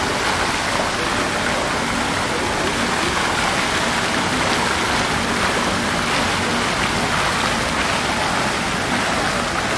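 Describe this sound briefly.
Fountain water jets splashing steadily into a stone basin, with a faint low steady hum underneath.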